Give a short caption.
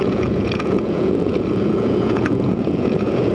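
Dishwasher running its wash cycle, heard from inside the tub: a steady rush of water thrown by the rotating spray arm over the wash pump's hum, with faint spatters now and then.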